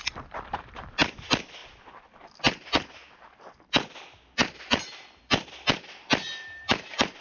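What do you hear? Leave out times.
Pistol shots fired in rapid strings, mostly in quick pairs, with a few short breaks between strings.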